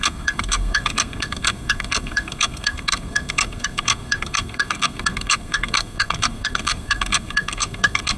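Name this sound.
clock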